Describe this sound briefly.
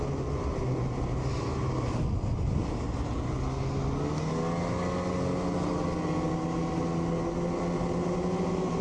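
Two-stroke snowmobile engine running at speed under a loud rush of wind and track noise.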